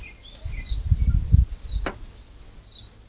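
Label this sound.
bird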